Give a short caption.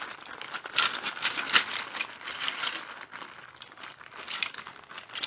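Clear plastic bags holding small die-cast toy cars crinkling as they are handled and turned over, with irregular crackles and clicks throughout.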